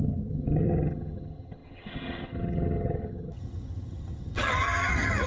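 A deep, rumbling roar in a muffled, low-fidelity recording, which cuts off abruptly about three seconds in. About a second later comes a high, wavering voice.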